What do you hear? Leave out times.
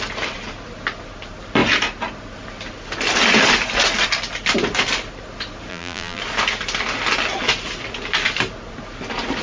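Plastic shopping bags and food packaging rustling and crinkling in bursts as groceries are taken out and set down.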